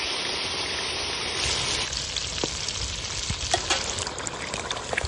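Chicken pieces sizzling in hot oil in a metal pot, a steady hiss. About two seconds in the sound changes to a bubbling curry with scattered pops and crackles as a thin stream of white liquid is poured in.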